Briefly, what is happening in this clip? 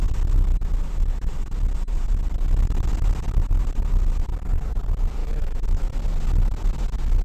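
Inside the cabin of a Porsche 997 Turbo at speed on a wet track: its twin-turbo flat-six engine and tyre and road noise run together as a continuous heavy low rumble, recorded so loud that it is overloaded.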